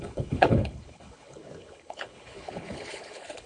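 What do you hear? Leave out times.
Irregular knocking and bumping in a small boat.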